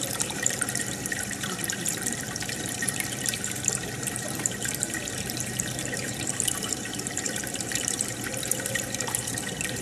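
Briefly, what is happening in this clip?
Aquarium water bubbling and trickling steadily, with a constant fine patter of small splashes.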